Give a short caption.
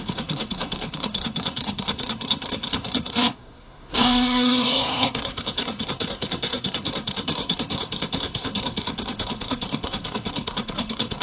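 Homemade CD-drive dot matrix printer running: the CD-tray opening mechanism taps the pen down in a fast, even run of clicks while the CD sled stepper motors step the paper and pen across.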